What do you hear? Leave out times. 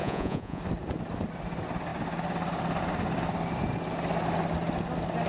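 Sikorsky S-92 search-and-rescue helicopter hovering, its rotors and turbine engines making a steady noise with a constant low hum.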